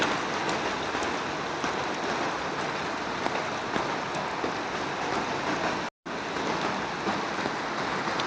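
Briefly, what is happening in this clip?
Steady, even rush of water from heavy rain.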